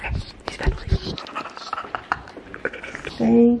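Knocks and rustling of a phone being handled close to its microphone for about three seconds, then a woman calls out near the end.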